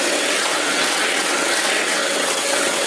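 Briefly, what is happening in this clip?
Handheld electric mixer running steadily at speed, its twin beaters whipping a thick mascarpone and cream mixture in a bowl.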